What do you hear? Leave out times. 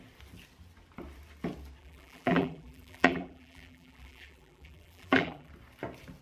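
Gloved hands mixing and kneading crumbly almond-flour cheese dough in a glass bowl. There is faint rubbing and six short, sharp knocks against the glass.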